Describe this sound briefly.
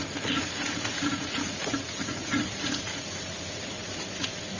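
Chopped herbs for ghormeh sabzi sizzling as they fry in an aluminium pan, stirred with a wooden spatula.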